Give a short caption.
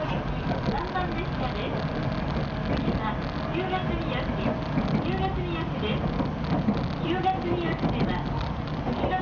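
Steady rumble of a local passenger train running, heard inside the carriage.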